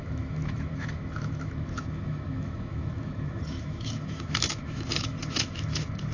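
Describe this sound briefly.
A steady low rumble of a pot cooking on a gas stove, with scattered light taps and clicks of chopsticks and ingredients against a small aluminium pot.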